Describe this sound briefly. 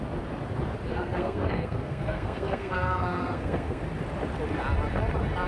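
Dense street traffic heard from a moving motorbike: scooter and car engines running with wind on the microphone, and several short horn toots scattered through.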